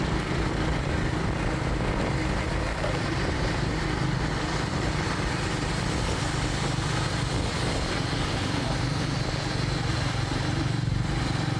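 A small engine running steadily, with no change in speed.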